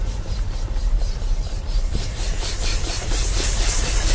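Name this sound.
rasping noise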